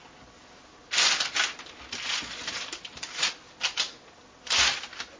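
Cooked egg bites being popped out of a flexible silicone muffin mold onto parchment paper: about half a dozen short rustles and soft scrapes with quiet gaps between.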